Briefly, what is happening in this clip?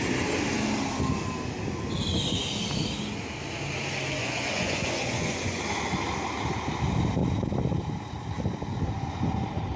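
SA139 diesel multiple unit (a PESA Link railcar) running on the line: a steady diesel engine drone.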